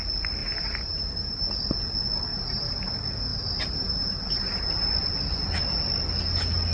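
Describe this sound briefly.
Insects droning in the forest with one steady, unbroken high-pitched tone.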